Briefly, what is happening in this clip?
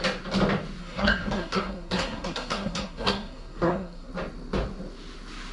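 A string of irregular knocks, clicks and clatters of household objects being handled, over a faint steady low hum.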